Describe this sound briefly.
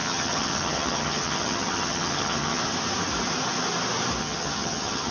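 Water rushing steadily through a newly fitted float valve into a cistern tank, with the valve open as the float is still low.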